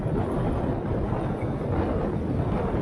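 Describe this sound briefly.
Steady wind and road noise from a moving car, the wind buffeting the microphone, with no pauses or distinct events.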